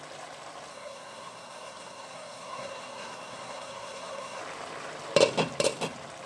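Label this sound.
frying food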